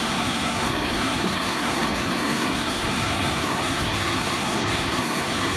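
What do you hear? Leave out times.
Wood-log debarker and log-feeding conveyor machinery running: a steady motor hum with a whine and a few knocks.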